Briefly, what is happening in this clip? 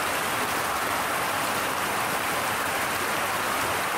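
Flowing river water.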